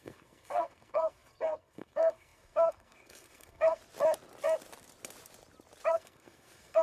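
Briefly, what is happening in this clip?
A beagle baying on a rabbit's scent trail.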